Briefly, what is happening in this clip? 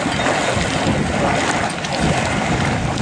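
Small lake waves lapping and washing against the edge of a concrete slipway, a steady wash mixed with wind on the microphone.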